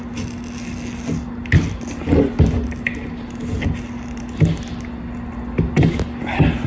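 Metal hand tool being twisted and pressed into the soft eye of a coconut: scattered short scrapes, creaks and clicks, the sharpest near the end, over a steady low hum.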